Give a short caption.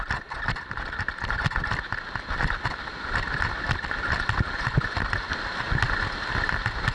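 Skis scraping and chattering over hard-packed snow during a fast downhill run, with irregular low rumbling from wind buffeting the camera's microphone.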